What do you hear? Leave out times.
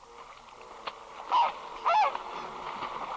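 Red-breasted goose calling close up.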